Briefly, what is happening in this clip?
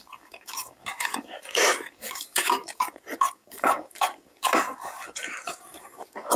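Close-miked eating of instant noodles: a run of wet chewing, smacking and slurping clicks.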